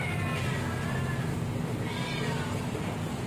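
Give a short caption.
A cat meowing repeatedly in short high-pitched calls.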